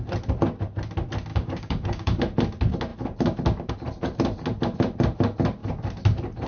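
Bathtub click-clack pop-up drain stopper being jabbed down and released in quick succession in standing water, knocking several times a second. The pumping works like a plunger to push a clog down the blocked drain pipe.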